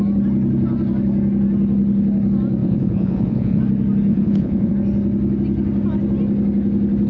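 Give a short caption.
A boat's engine running steadily with a low drone.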